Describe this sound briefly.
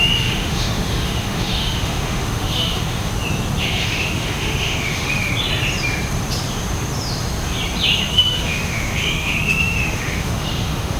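Outdoor ambience: birds chirping and calling in frequent short bursts over a steady low rumble, with a faint thin high tone held throughout.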